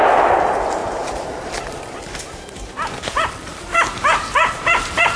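A single gunshot at the very start, its echo rolling away through the forest over about two seconds. From about three seconds in, a Finnish spitz barks over and over in quick succession.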